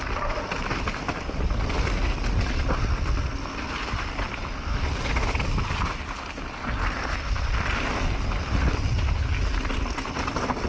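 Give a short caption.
Mountain bike riding down a dirt and gravel trail: tyres running over the ground, with knocks and rattles from the bike over rough spots and wind buffeting the microphone.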